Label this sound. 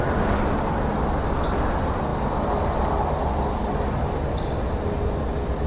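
ambience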